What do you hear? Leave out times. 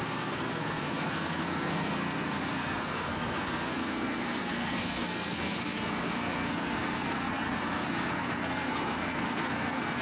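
Ski-Doo Formula 700 two-stroke twin-cylinder engine idling steadily with its engine bay uncovered.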